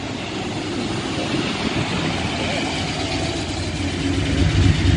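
Mazda RX-7's rotary engine running as the car rolls past at low speed, getting louder near the end as it comes close.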